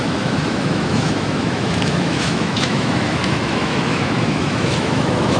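Steady low outdoor rumble, with a few faint clicks about one and a half to two and a half seconds in.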